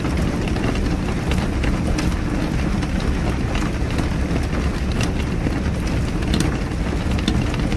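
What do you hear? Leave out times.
Steady rain on a window pane: an even rush with a low rumble underneath and many scattered sharp taps of individual drops.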